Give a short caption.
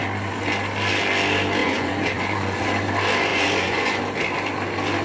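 Concrete mixer running while mixing dry clay and dry sawdust.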